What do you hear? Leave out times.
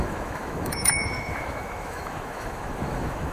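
Steady wind and rolling noise of a bicycle being ridden.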